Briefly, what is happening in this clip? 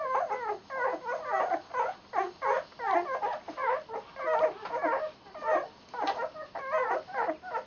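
Newborn German Shorthaired Pointer puppies, about ten days old, whimpering and squeaking as they nurse. Many short, high cries come from several pups at once and overlap.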